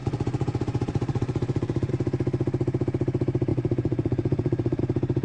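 KTM RC's single-cylinder engine idling steadily with a rapid, even beat, then cutting off suddenly.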